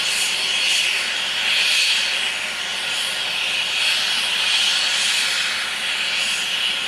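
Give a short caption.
Airbus H135 (Eurocopter EC135) helicopter running on the ground with its rotor turning: a steady rushing hiss of the turbines and rotor with a thin high whine.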